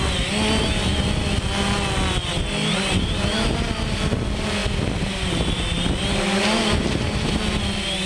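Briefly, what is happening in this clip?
DJI Phantom quadcopter's electric motors and propellers whining steadily, heard from the camera on the drone. The pitch wavers up and down as it manoeuvres, over a low rush of air.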